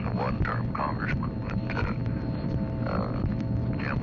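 Dictabelt recording of a telephone line: a steady hum with a soft thump about every one and a half seconds, under faint, muffled telephone speech.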